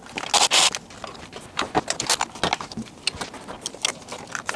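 Hand work in a car's engine bay while a new EGR valve is fitted: scattered small metallic clicks, taps and scrapes of parts and tools being handled, with two louder rustling scrapes about half a second in.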